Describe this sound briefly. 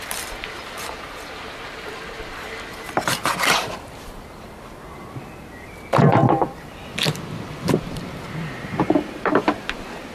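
Chef's knife cutting through a raw lamb carcass.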